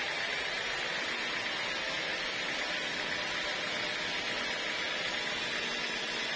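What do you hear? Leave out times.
Band sawmill running and its blade sawing through a teak beam: a steady, even hiss over the machine's drone.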